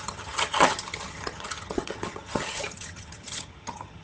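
Trading card pack wrapper crinkling and tearing as a hanger pack is opened by hand, a run of irregular sharp crackles.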